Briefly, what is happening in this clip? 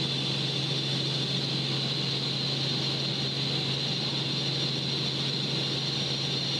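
Helicopter in flight heard from inside the cabin: a loud, steady drone of engine and rotors with a steady high whine over it, unchanging throughout.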